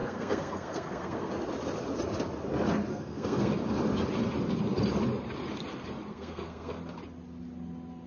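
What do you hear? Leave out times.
Caterpillar hydraulic excavator running while it tears down a building, with a steady engine hum.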